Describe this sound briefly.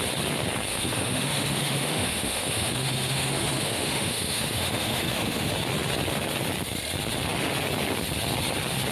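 Petrol chainsaw running under load as it cuts into a solid trembesi (rain tree) wood slab, its engine note rising and falling slightly as the bar is worked through the wood.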